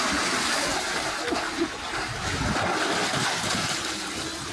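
Water splashing and churning in a small pool as two people swim through it.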